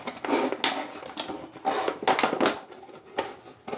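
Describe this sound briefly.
Knife cutting through a plastic PET bottle: irregular crackling and crinkling of the thin plastic.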